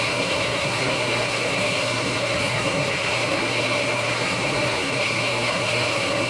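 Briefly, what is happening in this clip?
Milling machine spindle running steadily while a quarter-inch end mill cuts out a broken 8 mm bolt: a constant mechanical hum with a high whine over it.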